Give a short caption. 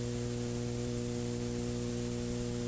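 Steady electrical mains hum with several even tones over a faint hiss.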